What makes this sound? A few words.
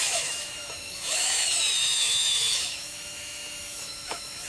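RC loader motor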